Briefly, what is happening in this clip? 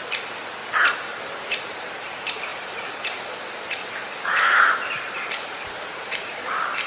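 Sliced onion frying in hot oil in a tiny pan.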